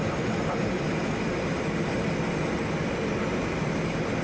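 Steady rush of airflow over the canopy and airframe of an L-23 Super Blanik glider in flight, heard inside the cockpit; there is no engine.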